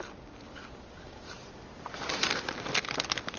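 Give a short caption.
Crunching and rustling of packed snow and stiff winter clothing under people lying prone, with scattered sharp clicks.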